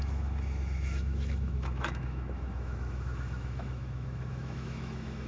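Ford pickup truck's engine idling steadily, with a single sharp click about one and a half seconds in.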